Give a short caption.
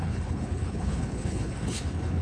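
Caterpillar-repowered GP39-2 diesel locomotives approaching at the head of a freight train.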